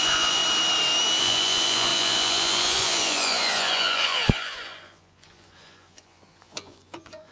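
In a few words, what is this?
bandsaw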